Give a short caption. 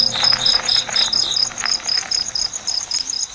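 Crickets chirping in fast, even pulses.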